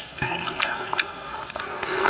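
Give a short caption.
A steady high insect drone runs throughout, with scattered sharp clicks and knocks of a wooden ladle against a metal wok of soup.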